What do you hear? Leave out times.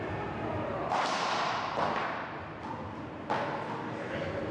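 A ball being struck by solid wooden paddles and rebounding off the court walls during a rally: four sharp cracks.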